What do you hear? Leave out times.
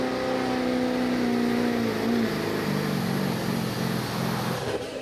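Competition pulling truck's engine running hard at high revs under load, its pitch wavering.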